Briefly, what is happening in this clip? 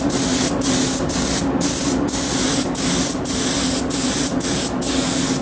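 Gravity-feed paint spray gun hissing as paint is laid on in passes, the hiss broken by many short gaps where the trigger is let off.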